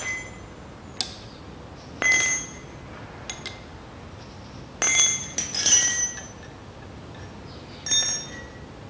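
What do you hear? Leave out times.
Steel adapter wrenches of an OEM Tools 27178 inner tie rod tool set clinking against each other and against a tie rod as they are picked out and tried on. Each clink rings briefly, bell-like.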